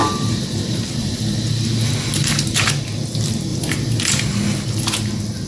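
Raw pork slices pushed by hand from a bowl into a steaming wok of hot water, giving a few short wet crackles and squelches in the second half, over a steady low hum.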